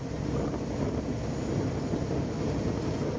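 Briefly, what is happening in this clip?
Khlong Saen Saep express boat's diesel engine running steadily under way, with rushing water along the hull.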